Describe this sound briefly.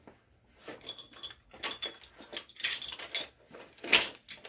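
Clear plastic packaging crinkling and rustling as a set of small metal hand tools is pulled out of it, with light metallic clinks and jingles from the tools.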